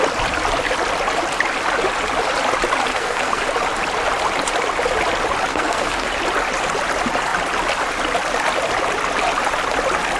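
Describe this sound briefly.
Shallow rocky stream running over stones: a steady rushing and trickling of water.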